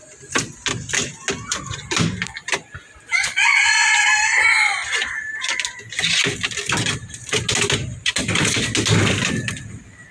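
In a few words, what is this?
rooster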